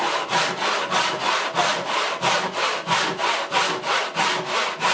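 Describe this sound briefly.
Hand saw cutting wooden timber in quick, even back-and-forth strokes, each stroke a rasping scrape.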